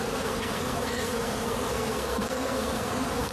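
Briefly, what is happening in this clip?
Honeybee swarm buzzing in a steady hum around an open hive as its frames are moved, with a few faint ticks of frames being handled.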